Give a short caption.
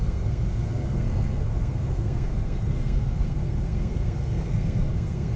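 Steady low rumble of a car driving along a paved road, engine and tyre noise heard from inside the cabin.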